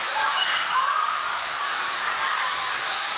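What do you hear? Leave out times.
Electric bumper cars driving around the rink.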